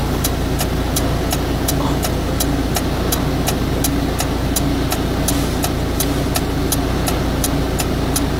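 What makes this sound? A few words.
ticking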